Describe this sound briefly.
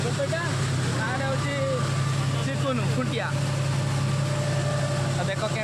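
John Deere tractor's diesel engine running steadily as it pulls a puddling implement through a flooded paddy field, a constant low drone, with a man's voice talking over it on and off.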